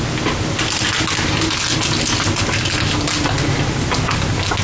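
Someone chewing a piece of cinnamon MRE gum: a run of irregular small mouth clicks.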